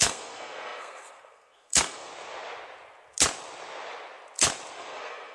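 Smith & Wesson Model 610 10mm revolver firing four shots about a second and a half apart, light-load CCI Blazer ammunition, each shot followed by a long echo dying away.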